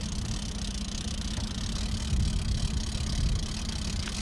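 Small outboard motor on an aluminum boat running steadily at low trolling speed.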